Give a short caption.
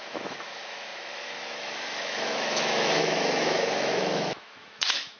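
Nail gun firing nails into the pine boards of a drawer box.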